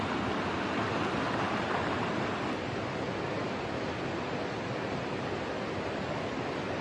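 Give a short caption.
A fast-flowing river rushing steadily over rocks.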